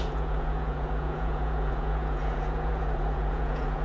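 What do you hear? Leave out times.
A PVC-pipe blade sanded by hand on a sheet of sandpaper in quick back-and-forth strokes.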